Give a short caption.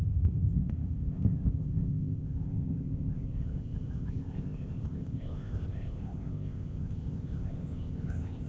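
Low, crackling rumble of a distant rocket launch, steady and loud.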